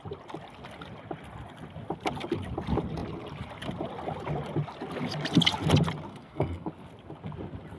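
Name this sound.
boat hull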